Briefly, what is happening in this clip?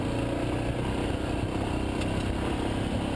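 Suzuki DR650's single-cylinder four-stroke engine running steadily while the motorcycle is ridden up a rocky gravel trail, its note rising and falling a little with the throttle.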